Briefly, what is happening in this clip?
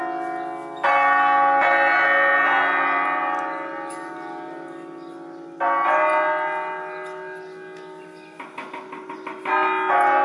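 A peal of eight Crespi bronze church bells tuned in D-flat, swung on wheels and rung in a concerto sequence.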